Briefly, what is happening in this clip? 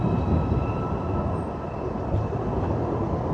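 An electric tram running past.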